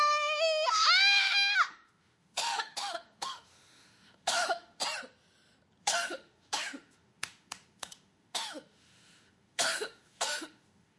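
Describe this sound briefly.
A woman crying theatrically.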